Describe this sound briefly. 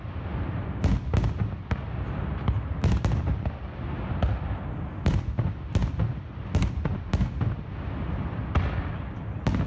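Aerial firework shells bursting in quick succession.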